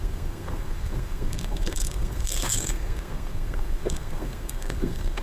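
Light clicks and rattles of a lipless crankbait and its treble hooks being handled as a small largemouth bass is unhooked, with two short rustling bursts about one and a half to two and a half seconds in.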